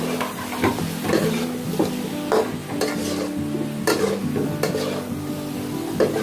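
Metal ladle scraping and knocking against a wok as shell-on shrimp are stir-fried in sauce, with a steady sizzle underneath. The knocks come irregularly, roughly once or twice a second.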